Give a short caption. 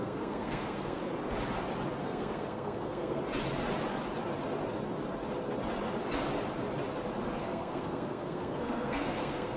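D53K CNC radial-axial ring rolling mill rolling a red-hot metal ring.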